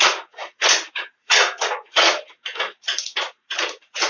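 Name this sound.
hand tools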